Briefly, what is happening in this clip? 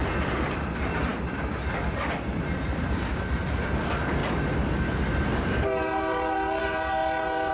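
Freight train of hopper cars rolling past close by, wheels rumbling and clacking over the rail joints.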